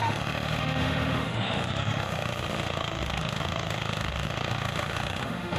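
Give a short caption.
Tractor engine running steadily.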